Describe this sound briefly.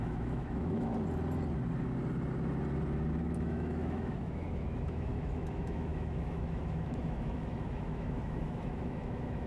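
Porsche 356C 1600 SC's air-cooled flat-four engine running as the car is driven, heard from inside the cabin along with road noise.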